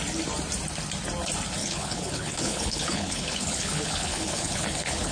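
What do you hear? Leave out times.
Wheat-flour malpuas frying in hot oil in a shallow pan: a steady low sizzle with scattered crackles and a few sharper pops.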